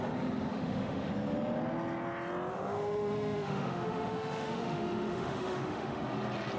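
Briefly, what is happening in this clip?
Several vintage modified race cars running hard around the track, their engines overlapping in pitch that climbs and drops as they accelerate and lift through the corners.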